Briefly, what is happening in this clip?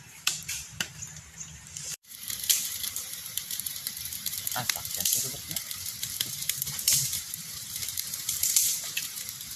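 Open wood campfire crackling, with scattered sharp pops over a steady hiss.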